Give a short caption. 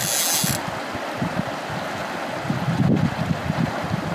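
Fly reel's click-and-pawl ratchet clicking in several bursts as line moves on and off the spool.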